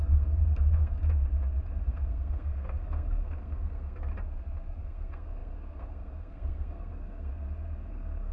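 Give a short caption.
Vehicle driving slowly along a rough dirt track: a steady low rumble with a faint steady hum above it and scattered knocks and rattles from bumps in the track.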